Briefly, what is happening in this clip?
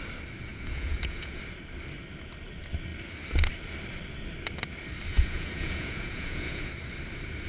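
Snowboard sliding and carving over groomed snow, a steady scraping hiss, with wind buffeting the camera's microphone and a few sharp knocks.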